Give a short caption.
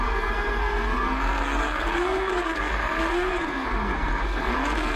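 600 micro sprint car's 600cc motorcycle engine, heard from on board while racing. The engine note rises and falls as the driver lifts for the turns and gets back on the throttle.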